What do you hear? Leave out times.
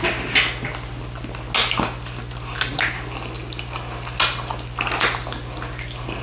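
Close-miked eating of braised oxtail by hand: chewing and biting meat off the bone, with many short wet smacks and clicks scattered throughout.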